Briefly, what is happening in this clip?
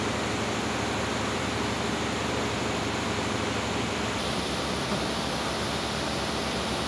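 Qunfeng automatic concrete paver-block making machine and its conveyor line running, a loud, steady, hiss-like mechanical noise.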